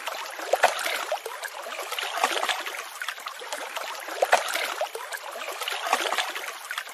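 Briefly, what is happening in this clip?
Small waves lapping and splashing against the side of a boat.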